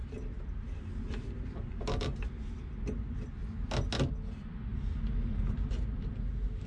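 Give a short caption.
Scattered small metallic clicks and rattles of pliers fitting a hose clamp onto a rubber fuel hose, over a steady low background rumble.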